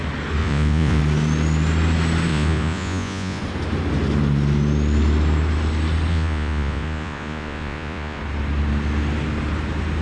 urban initiatives, urban design, landscape architecture, peculiar places
Carlton North VIC, Australia, 19 August 2010